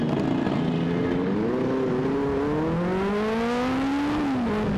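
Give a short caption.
Benelli 600i inline-four engine with an Ixil aftermarket exhaust, heard from the rider's camera.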